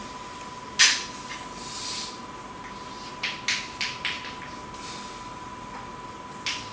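Chalk tapping and scratching on a blackboard as symbols are written: short, sharp clicks scattered irregularly, the loudest about half a second in and a quick cluster near the middle.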